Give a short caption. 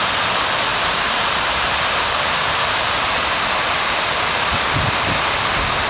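Large ornamental fountain's many water jets splashing into its basin.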